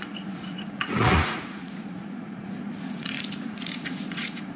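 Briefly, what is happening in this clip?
A 5 mm Allen wrench working the hex check plug on a John Deere 35G mini excavator's track drive motor.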